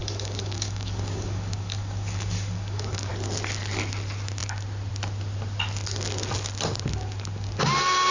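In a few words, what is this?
electric screwdriver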